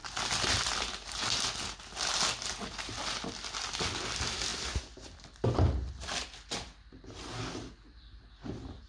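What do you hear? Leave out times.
Plastic courier mailer bag crinkling and rustling in irregular bursts as it is handled and torn open by hand.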